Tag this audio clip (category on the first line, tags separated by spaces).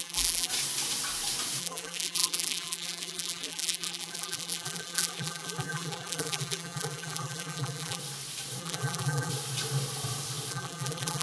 Sound effects > Objects / House appliances
turn-on turn-off drop drops Phone-recording big rain drip drips run shower